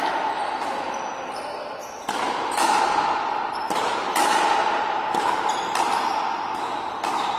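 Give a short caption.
Frontenis rally.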